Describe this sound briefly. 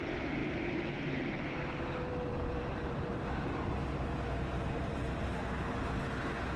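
Jet airliner engines.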